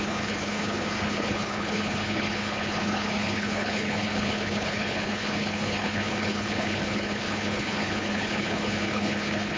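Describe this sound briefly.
Q-switched Nd:YAG tattoo-removal laser unit humming steadily.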